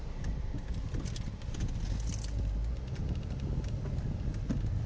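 Steady road noise inside a moving Dodge car's cabin on a wet road: a low rumble from the engine and the tyres on wet pavement, with scattered light ticks.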